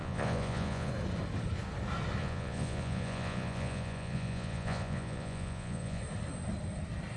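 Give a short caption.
Hopper cars of a slow freight coal train rolling past with a steady low rumble. Their wheel flanges squeal in several high, shifting tones, and there are a few sharp knocks.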